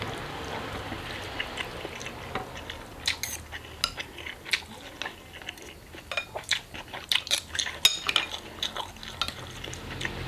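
Metal spoon and fork clinking and scraping against a glass bowl as bakso, noodles and rice are stirred together, in many quick irregular clicks.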